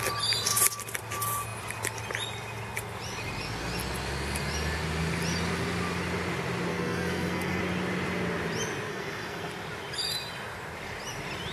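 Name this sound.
garbage truck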